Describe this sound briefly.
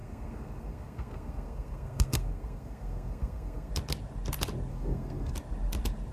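Computer keyboard keys clicking one at a time, slowly and unevenly, with pauses between keystrokes: a password being typed in with care.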